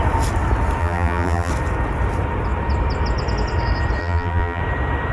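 Jet airliner engines running: a low rumble with a steady high whine over it.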